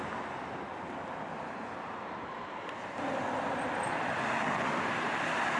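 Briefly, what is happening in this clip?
Road traffic passing along the street.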